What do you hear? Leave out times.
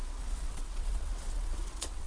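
Peel-and-stick foam seal strip being pressed by hand around the plastic outlet ring of a ventilation unit: faint rustling and handling.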